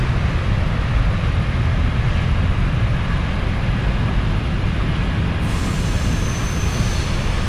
Stadtgarten, Köln - trains and tree crickets
radio aporee ::: field radio - an ongoing experiment and exploration of affective geographies and new practices in sound art and radio.
(Tascam iXJ2 / iphone, Primo EM172)